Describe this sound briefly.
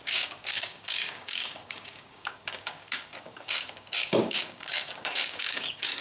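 Hand socket ratchets clicking in repeated short runs as the cam cover bolts are loosened one after another.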